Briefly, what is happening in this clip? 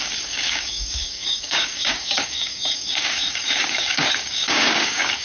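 A steady high insect drone.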